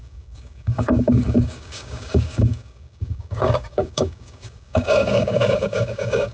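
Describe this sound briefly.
Metal knife blade scraping and crushing naphthalene mothball granules on a wooden board. A few sharp taps and short scrapes come first.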